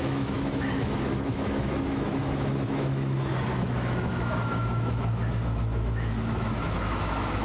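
Diesel train engine running at a station, a loud steady low drone whose note changes about halfway through as a deeper rumble builds.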